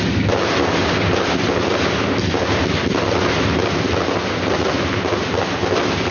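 Fireworks display firing a fast barrage: closely packed, overlapping bangs from aerial bursts with no pause between them, over the steady hiss of ground fountains.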